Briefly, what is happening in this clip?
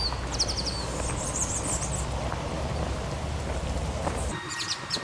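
Outdoor ambience.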